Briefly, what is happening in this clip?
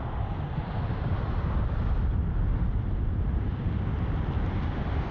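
1991 Dodge Stealth R/T Turbo's twin-turbo 3.0-litre V6 accelerating.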